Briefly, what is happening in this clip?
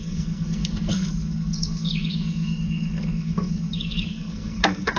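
Knocks and rattles from fishing gear being handled in a small boat.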